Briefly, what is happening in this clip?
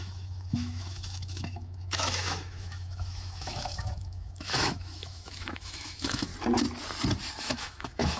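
Plastic sheeting crinkling and crackling as someone climbs a wooden ladder and steps onto a plastic-covered roof.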